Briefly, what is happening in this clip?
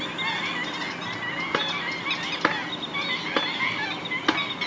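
A flock of black-winged stilts calling: a dense, continuous chorus of short, overlapping high calls.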